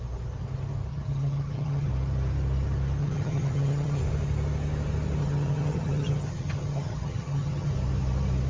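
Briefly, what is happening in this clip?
Heavy diesel engine of an International 9300 truck running.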